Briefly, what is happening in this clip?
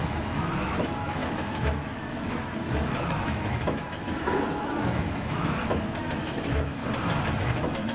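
ABB industrial robot arm moving through its work cell: a steady mechanical rumble with scattered light knocks and clicks, and a faint high whine that comes and goes.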